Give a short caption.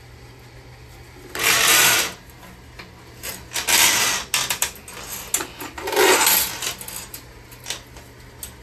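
A toilet flushing.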